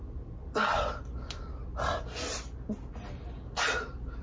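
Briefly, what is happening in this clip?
A weightlifter's sharp, forceful breaths, pushed out hard in time with heavy dumbbell curl reps.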